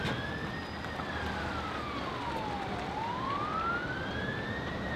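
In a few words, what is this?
siren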